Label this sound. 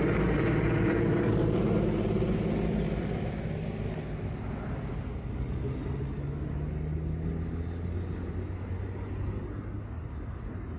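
helicopter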